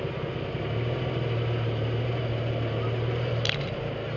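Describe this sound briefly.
Jeep Cherokee XJ driving slowly off-road, heard from under the front axle: the engine runs at a steady low note that steps up and down a few times, over a steady rush of tyres on gravel.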